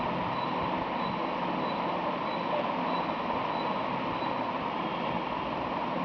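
Steady rushing background noise with a faint high whine, even throughout with no distinct clicks or events.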